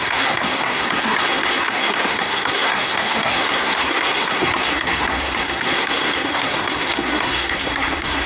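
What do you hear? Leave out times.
Open-sea water splashing and rushing as a swimmer swims front crawl beside a boat.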